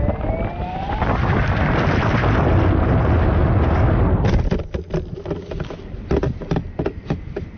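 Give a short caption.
Motorised Wiral cable cam running along its line.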